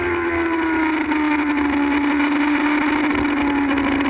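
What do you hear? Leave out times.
Onboard sound of a sportbike's engine pulling hard on a racetrack, its pitch rising and falling as the rider accelerates and slows for corners.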